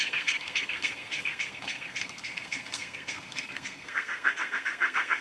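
Simulated steam exhaust chuffs of a GWR 52XX 2-8-0 tank engine, played from a DCC sound decoder through a small tablet speaker in a Hornby OO model, in a quick, even beat. About three and a half seconds in, the chuffs grow louder and deeper.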